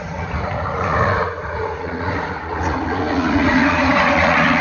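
Multirotor agricultural spraying drone's propellers running steadily in flight, growing louder as it comes close about two and a half seconds in.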